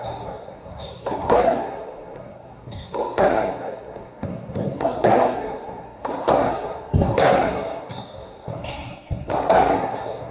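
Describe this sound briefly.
A squash rally: the ball is struck by the racquets and smacks off the court walls in a quick, steady back-and-forth of sharp hits, each one echoing in the enclosed court.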